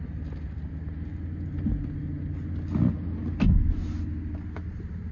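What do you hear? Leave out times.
Toyota iQ's small engine idling steadily.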